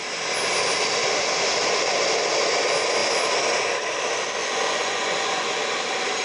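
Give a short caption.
Model jet turbine engine of an RC F9F-6 Cougar running close to the microphone: a steady rush with a high turbine whine that glides up and down a few times.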